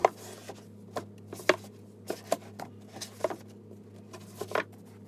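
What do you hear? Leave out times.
Books being pushed along and stood upright on a bookshelf: irregular light knocks and taps as they bump the shelf and each other.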